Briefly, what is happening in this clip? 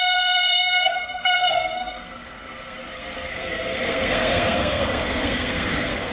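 Train on the main line through the station: a low rumble.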